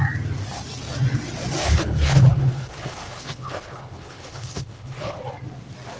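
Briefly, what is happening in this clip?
Dry sand-and-cement mix with small stones crunching and trickling as bare hands scoop, squeeze and crumble it, in a steady run of irregular gritty crunches.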